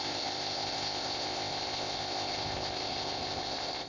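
Domestic electric sewing machine running steadily at an even speed, stitching a straight seam through fabric; it stops abruptly at the very end.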